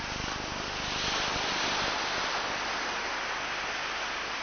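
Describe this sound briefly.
Sea waves breaking on a sandy shore.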